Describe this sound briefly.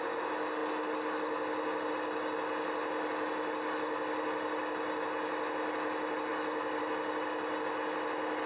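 Model Class 55 Deltic's DCC sound decoder playing a diesel engine idling through the locomotive's own loudspeaker, steady with small shifts in the engine note, the speaker freshly fixed so it no longer vibrates.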